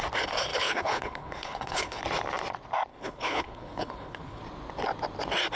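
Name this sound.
scraping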